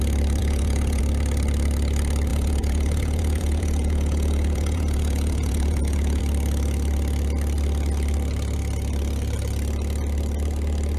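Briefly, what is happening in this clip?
International Harvester TD-6 crawler's four-cylinder diesel engine running steadily as it pulls a tire drag through deep snow.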